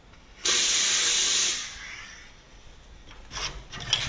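A loud hiss lasting about a second, starting a little under a second in and tailing off. Near the end come several short scratchy strokes: a marker drawn along a steel rule across a steel plate.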